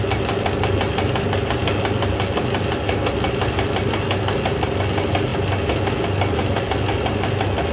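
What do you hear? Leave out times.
Atlas metal lathe running steadily under power with a fast, even ticking, taking a final boring pass through a bushing bore.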